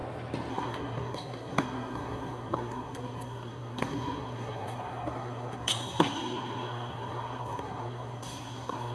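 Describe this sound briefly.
Tennis balls struck by rackets and bouncing on a hard indoor court: sharp, irregular pops.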